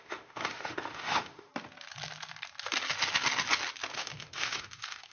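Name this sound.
plastic sachet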